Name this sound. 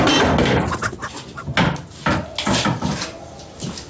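chicken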